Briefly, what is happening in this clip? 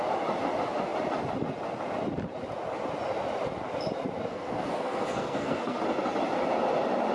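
A train running past on the rails, a loud, steady noise of wheels on track.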